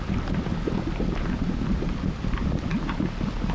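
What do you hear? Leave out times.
Wind buffeting the microphone in a low, uneven rumble, with scattered light clicks and knocks.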